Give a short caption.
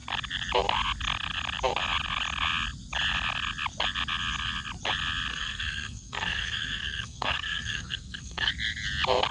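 Steady chorus of animal calls.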